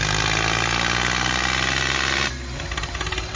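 Tractor engine running loud and steady, turning to a rougher, more uneven note about two and a half seconds in.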